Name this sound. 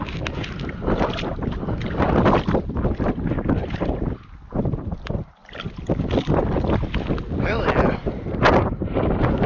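wind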